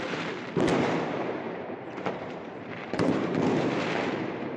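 Fireworks display: three sharp shell bursts, about a second in, after three seconds and near the end, with continuous crackling from the stars between them.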